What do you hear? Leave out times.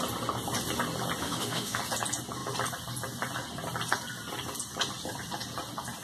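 Dal kachori deep-frying in hot oil in a karahi.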